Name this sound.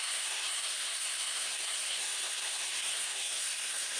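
power ratchet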